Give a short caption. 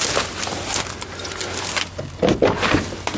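Dry weeds and burrs rustling and crackling against the side of an old van.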